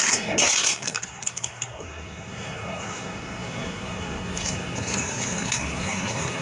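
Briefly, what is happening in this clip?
Cockle shells and crab pieces clattering and clinking against each other and the metal wok as the cooked seafood is stirred and handled.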